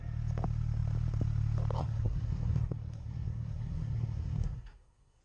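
Motorcycle engine idling close by, a steady low drone with a few sharp clicks and knocks over it, stopping abruptly near the end.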